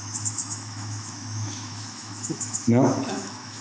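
Insects chirring in a steady, high continuous drone, with a few quick chirps on top a little way in and again just before a man's short laugh near the end, which is the loudest sound.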